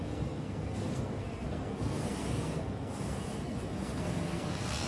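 Industrial sewing machines running on a garment factory floor: a steady, dense mechanical rumble and hiss, with a brief louder hiss near the end.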